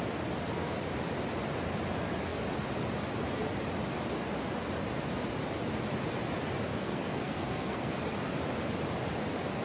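Panasonic FM15E2 60-inch five-blade ceiling fan running at speed 4 of 5: a steady, even rush of air from the blades that does not change.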